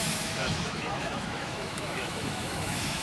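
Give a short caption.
Busy outdoor amusement-park background: scattered distant voices over a steady low machine hum.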